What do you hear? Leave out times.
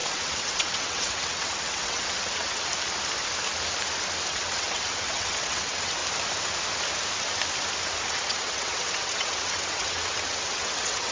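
Steady rain: an even hiss with faint scattered ticks of drops.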